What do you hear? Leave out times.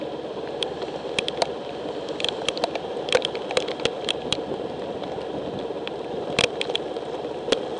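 Heavy rain hitting a motorcycle-mounted camera, with constant irregular sharp clicks of drops striking the housing, over the steady idle of a Honda ST1100's V4 engine.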